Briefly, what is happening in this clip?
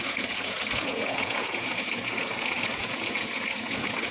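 Pot of chicken pulao rice simmering on medium heat, its last cooking water bubbling away as the rice dries out.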